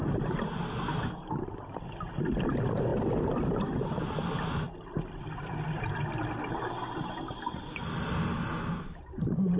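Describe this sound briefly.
Scuba diver breathing through a regulator underwater.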